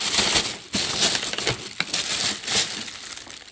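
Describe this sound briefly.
Wrapping around fresh salmon pieces crinkling as it is handled and opened.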